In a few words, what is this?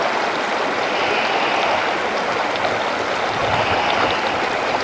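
stream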